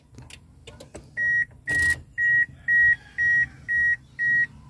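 Toyota Vios's in-car warning buzzer beeping steadily, about two high beeps a second, starting after a few faint clicks of the key at the ignition. The engine is not running.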